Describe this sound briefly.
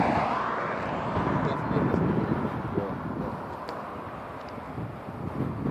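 Highway traffic noise: tyre and engine sound swelling and fading as vehicles pass close by.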